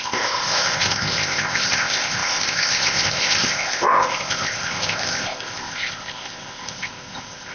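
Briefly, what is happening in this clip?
Water pouring in a steady stream from a plastic bucket into the radiator filler of a UTB 650 tractor, splashing into the filler neck.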